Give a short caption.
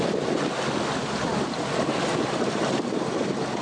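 Wind buffeting the microphone over water rushing and splashing along a moving boat's hull.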